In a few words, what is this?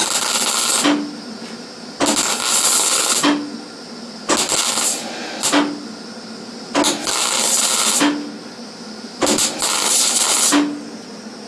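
MIG welder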